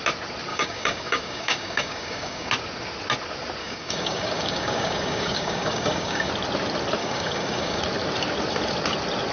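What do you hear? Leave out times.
Thin split-bamboo strips clicking and tapping against one another as they are woven by hand into a lattice.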